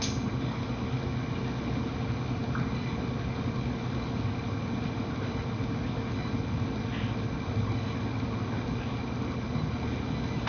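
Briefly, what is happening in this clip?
Steady low hum of room tone in a theatre hall, with a faint constant tone and a few faint small clicks.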